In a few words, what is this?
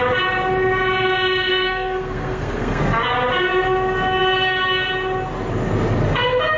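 train horn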